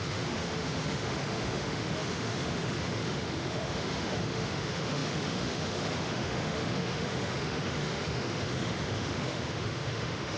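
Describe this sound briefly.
Small racing engines running steadily as a pack of junior race cars circles the dirt oval, their sound echoing through the indoor arena.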